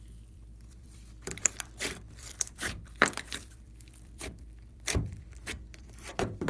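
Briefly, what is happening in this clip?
Hands squishing and kneading glossy slime loaded with sequins, glitter and foam beads.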